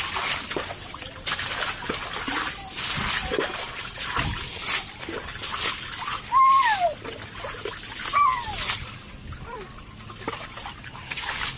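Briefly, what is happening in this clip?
Muddy ditch water being bailed with a plastic bucket: repeated scoops, sloshing and splashes as the water is thrown out.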